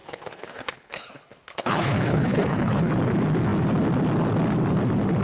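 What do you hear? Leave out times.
Skateboard wheels rolling over rough street pavement, with sharp clicks as they cross cracks and joints.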